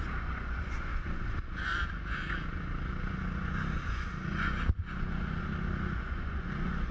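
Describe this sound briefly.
Dirt bike engine revving hard on a motocross track, its pitch repeatedly rising and falling as the throttle opens and closes, with brief cut-offs where the throttle is chopped.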